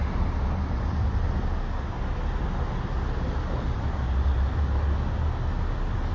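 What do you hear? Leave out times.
Steady low rumble of a car on the move: road and tyre noise with wind buffeting the car-mounted camera's microphone.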